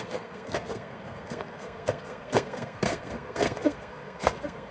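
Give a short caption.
A small onion pushed back and forth across the stainless-steel blade of a plastic box slicer, cutting thin slices.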